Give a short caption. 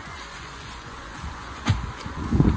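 Irregular knocks, clicks and rattles of plastic interior trim panels in a 2007 Volvo V70's load area being handled and pried loose.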